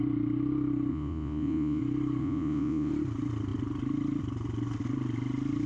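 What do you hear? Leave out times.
Four-stroke dirt bike engine running steadily under way, with light clattering from the bike.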